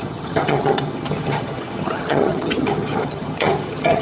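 Chicken sizzling on a hot grill grate over lump charcoal, with about five sharp clicks and clanks of metal tongs against the grate as the pieces are picked up and moved.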